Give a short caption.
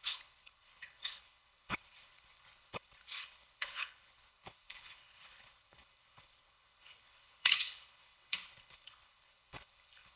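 Eating at a plate: a metal fork scraping and clicking against the plate in about a dozen short, separate sounds.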